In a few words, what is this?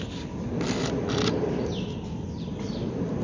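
bird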